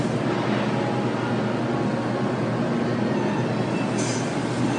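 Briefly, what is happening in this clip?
Hydraulic elevator car travelling upward, heard from inside the car: a steady low hum and rumble with a few faint clicks.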